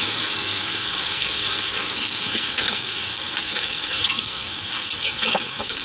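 Hot oil sizzling steadily as battered egg pieces deep-fry in a steel kadai. A slotted spoon knocks against the pan a few times, once sharply near the middle and several times toward the end, as the fried pieces are lifted out.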